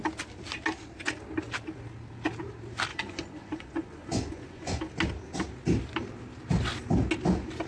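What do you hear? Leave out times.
Socket ratchet clicking in irregular runs as bolts are run in on an old Scania engine, with the odd clink of metal on metal.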